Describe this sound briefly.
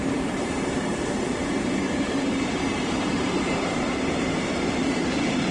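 DB class 146 electric locomotive with double-deck coaches rolling past: a steady electric whine from the locomotive's traction equipment over the rumble and clatter of the wheels on the rails.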